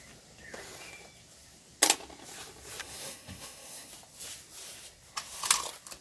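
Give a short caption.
Hands working a radiator coolant hose and its fittings: rustling and light knocks.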